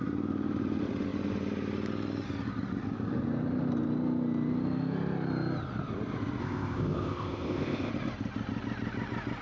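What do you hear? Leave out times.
Sport motorcycle engines running and revving.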